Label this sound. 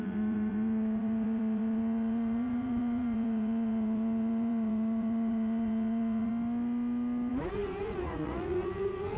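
motorcycle engine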